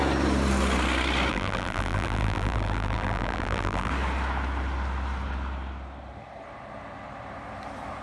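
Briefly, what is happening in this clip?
Semi truck's diesel engine drones as it approaches and passes close, sounding its air horn.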